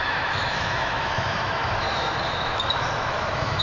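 Busy indoor volleyball gym: a steady reverberant din with balls bouncing in the hall.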